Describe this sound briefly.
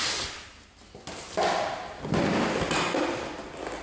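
Cardboard sleeve sliding and scraping off a hard plastic tool carry case.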